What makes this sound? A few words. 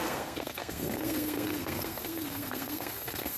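rain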